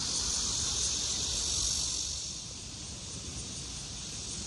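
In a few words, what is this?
insects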